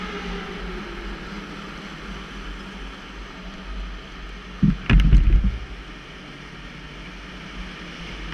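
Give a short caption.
Electric go-kart running hard, heard from the driver's seat: a steady motor whine with tyre and wind noise.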